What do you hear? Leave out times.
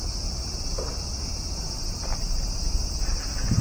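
Steady high-pitched drone of insects in the trees.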